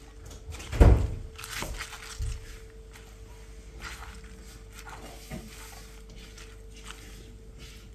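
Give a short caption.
Kitchenware sounds: a metal fork stirring salad in a glass bowl, with scattered clinks and knocks of dishes and cutlery.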